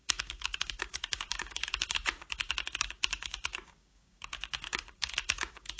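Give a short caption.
Typing on a mechanical keyboard: a Drop Tokyo60 with lubed Novelkeys Cream linear switches and ABS keycaps.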